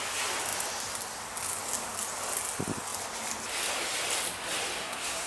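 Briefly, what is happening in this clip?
Pressurized detail keg's spray gun misting rinseless wash solution onto a car's glass and paint: a steady, fairly quiet spray hiss.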